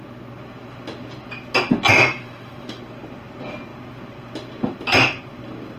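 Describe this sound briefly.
Dishes clinking and knocking as clean dishes are lifted out of a dishwasher and set into cupboards.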